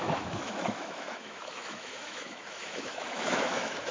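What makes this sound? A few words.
wading footsteps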